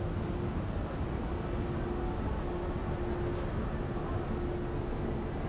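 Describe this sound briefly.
Long mall escalator running, a steady low mechanical rumble with a constant hum tone, heard from on the moving escalator.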